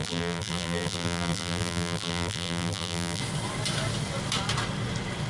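Fried rice being stir-fried in a wok: a metal ladle clanks and scrapes against the wok about twice a second at an uneven pace, over a steady sizzle and a low hum.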